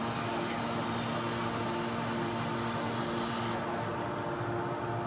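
Hydraulic power unit of an Enerpat 500-ton metal can baler running with a steady hum of several tones over machine noise; a hiss and the lowest tone cut off about three and a half seconds in.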